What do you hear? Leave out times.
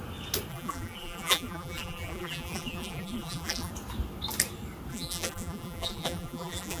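Calm waterside ambience: a steady low rumble of wind and water, with scattered small clicks and plops of water lapping and a few faint bird chirps.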